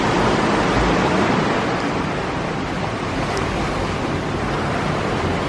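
Steady rush of ocean surf as small waves wash over rocks along the shore, with a low wind rumble on the microphone.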